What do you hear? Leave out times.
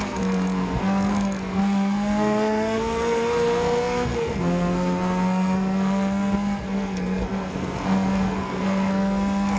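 Race Mazda MX-5's four-cylinder engine heard from inside the cabin, pulling hard on track. Its pitch climbs steadily and drops back sharply several times at gear changes.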